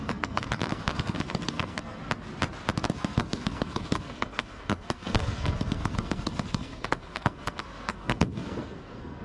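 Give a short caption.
Fireworks display: dense, rapid crackling and popping of many bursting shells.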